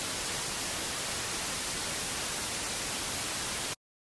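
Steady hiss of white-noise static, starting abruptly and cutting off suddenly just before the end.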